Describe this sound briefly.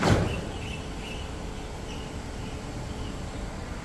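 Electric metro train pulling away.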